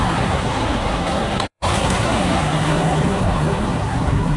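Diesel bus engine idling steadily, a constant low hum over general background noise. The sound drops out completely for a split second a little under two seconds in, then the idling carries on.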